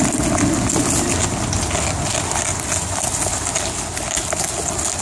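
A group of young rabbits eating a head of cabbage: many quick, irregular crunching clicks of the leaves being bitten and chewed.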